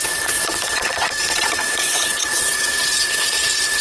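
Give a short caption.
Scattered small clicks and rattles of debris being cleared out of a fiberglass boat hull after the rotted floor has been cut out, over a steady high whine.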